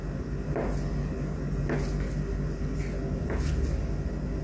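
Kitchen knife cutting through a block of canned luncheon meat on a plastic cutting board: four short taps at uneven intervals of about a second as the blade meets the board, over a steady low hum.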